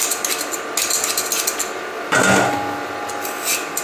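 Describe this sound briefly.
Hand-held vegetable peeler scraping the skin off a raw potato in quick, irregular strokes.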